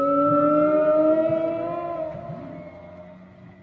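Several long tones sounding together and sliding slowly upward in pitch. They swell about a second in, then fade away over the last two seconds.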